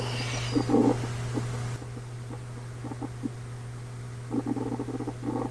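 Steady low hum of background recording noise, stepping down slightly in level about one and a half seconds in, with a few faint, short soft sounds scattered through it.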